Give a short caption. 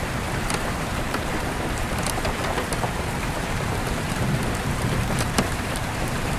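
Steady rain on an attic skylight, with individual drops ticking sharply on the glass. Low rumbles of distant thunder come and go several times underneath.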